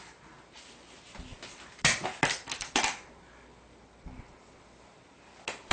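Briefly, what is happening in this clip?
Hard toys knocking and clattering as they are handled.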